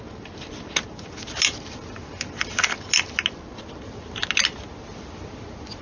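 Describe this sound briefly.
Bayonet lens caps and lens hood being twisted on and off a Rolleiflex 2.8F twin-lens camera.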